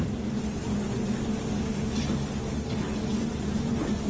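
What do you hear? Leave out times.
RIDGID K9-306 flexshaft drain machine running steadily, its spinning cable working inside a grease-clogged 3-inch drain line.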